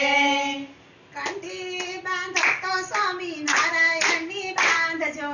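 A group of women singing a Gujarati devotional kirtan in unison, with hand claps. A held sung note ends about half a second in, followed by a brief pause. The singing then resumes with the group clapping in time, about twice a second.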